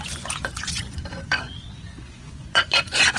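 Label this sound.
knife grinding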